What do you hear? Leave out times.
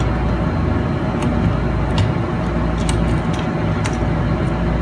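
Small clicks and taps of a tool and fingers working on a MacBook Pro logic board inside its aluminium case as the board is pried loose and lifted.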